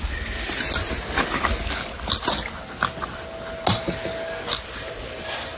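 Hands working a PVC pipe, pushing a fitting into a hole cut in it: two sharp clicks, about a second in and just before four seconds in, among small scattered taps and scrapes.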